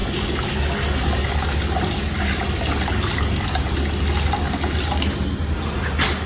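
Water poured from a bucket through a funnel into an empty propane tank, a steady trickle and splash as the tank fills, flushing out leftover propane. The pouring breaks off near the end.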